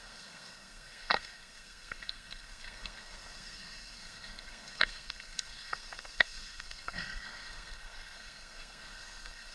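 Mountain bike rolling along a dirt trail: a faint steady hiss of tyres and air with scattered ticks and a few sharper clicks and knocks from the bike going over bumps, the loudest about a second and a half, four and a half and six seconds in.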